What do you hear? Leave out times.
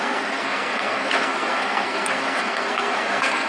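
A few sparse, light metallic clicks as needle-nose pliers crimp and fold over the cut edge of a thin steel can sheet, over a steady faint hiss.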